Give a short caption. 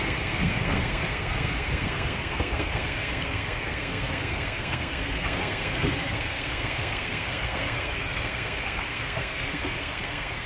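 Typhoon-force wind and driving rain.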